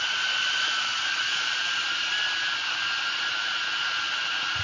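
A 3-inch cinewhoop FPV quadcopter hovering steadily, its motors and propellers giving an even high-pitched whine.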